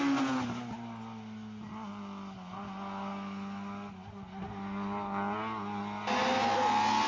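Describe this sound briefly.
Rally car engines at high revs, one car after another.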